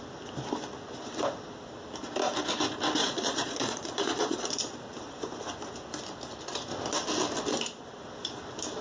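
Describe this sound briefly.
Cardboard shipping box being opened by hand: packing tape peeled and torn off, with irregular scrapes and clicks against the cardboard. In the latter part, crumpled kraft packing paper inside the box is rustled and crinkled as it is pulled out.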